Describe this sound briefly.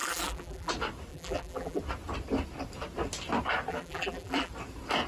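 Close-miked chewing of a mouthful of braised green-onion kimchi with pork belly and tofu: many short, irregular wet clicks and smacks.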